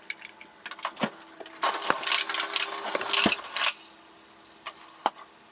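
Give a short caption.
Kitchen clatter while making a coffee: scattered clinks and knocks of cups, utensils and counter.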